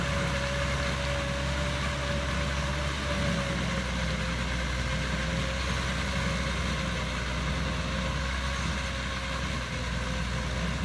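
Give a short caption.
Massey Ferguson 290 tractor's four-cylinder diesel engine running steadily under load while pulling a rotary tiller through dry soil, with a steady whine over the engine drone.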